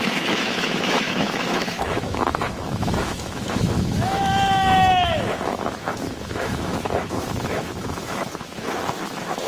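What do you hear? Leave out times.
Crackling crunch of footsteps and a pulled sled on packed snow.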